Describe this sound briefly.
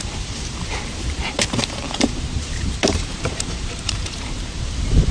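A crucian carp flapping on the planks of a wooden pier.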